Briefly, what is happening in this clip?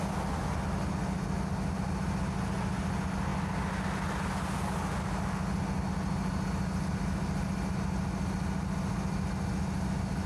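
Stationary diesel-electric freight locomotives, a GE ES44C4 in the lead, idling with a steady low drone.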